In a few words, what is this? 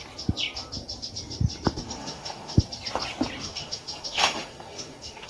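footsteps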